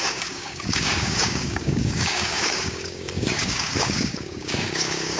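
Repeated splashing and sloshing of muddy water as it is scooped out with metal pots, bailing a shallow pond dry to catch fish.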